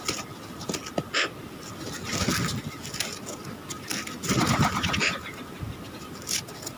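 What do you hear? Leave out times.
Magpies pecking and hopping on snow close by: sparse faint taps and scuffles.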